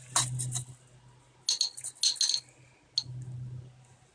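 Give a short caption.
Steel tape measure clicking and rattling as its blade is pulled out and held against the wheel, in several short runs of light metallic clicks. A low hum comes and goes underneath.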